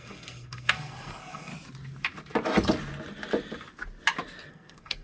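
Scattered clicks and light knocks of battery cable terminals and hardware being handled on the posts of a bank of marine batteries, a few sharp ones about half a second in and several more in the second half.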